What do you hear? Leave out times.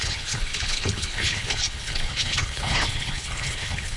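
Irregular knocks and taps as a hooked fish is hauled up by hand and lifted in over the boat's side, over a low rumble of wind and water.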